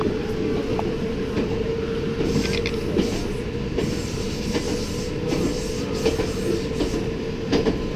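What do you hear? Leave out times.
Passenger train running, heard from inside the car: a steady rumble with scattered clicks from the wheels and a steady tone that rises slowly in pitch.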